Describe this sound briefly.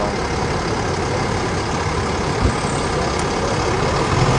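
Fire truck engines running. One truck grows steadily louder as it pulls up close.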